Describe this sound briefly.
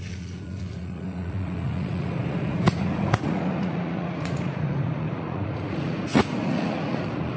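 Air hissing out of a car tyre through its open valve stem, the valve core taken out to let the tyre down before the leaky valve is replaced.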